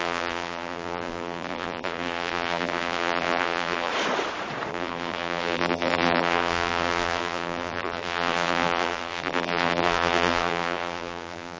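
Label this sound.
waves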